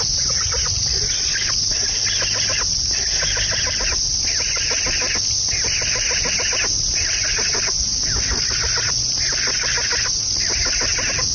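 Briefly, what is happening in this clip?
Steady high-pitched insect chorus.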